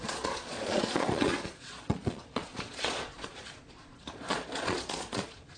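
A box cutter slices through packing tape on a cardboard shipping box, then the cardboard flaps are pried open. It is a run of short scratchy rasps and crinkles.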